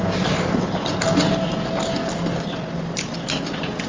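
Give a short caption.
A person chewing mouthfuls of rice and fried fish eaten by hand, with many soft clicks and smacks of the mouth throughout.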